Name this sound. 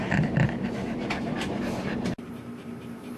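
dog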